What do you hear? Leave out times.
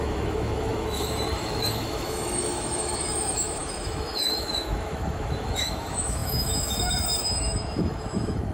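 Passenger trains running past.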